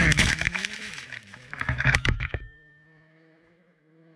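Citroën C3 R5 rally car's turbocharged four-cylinder engine dying away as the car drives off on gravel, with sharp clatters of flung stones and gravel through the first three seconds. After that only a faint steady engine hum is left.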